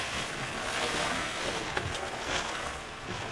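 Steady rush of wind and water past a sailboat under way, with wind buffeting the microphone.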